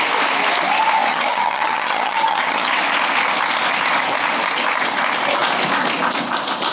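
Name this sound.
applause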